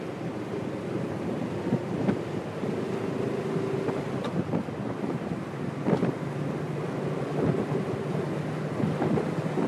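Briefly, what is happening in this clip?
1973 VW Thing's air-cooled flat-four engine pulling the car up through the gears, its note breaking off and picking up again at each shift. Wind buffeting over the open top grows steadily louder as speed builds.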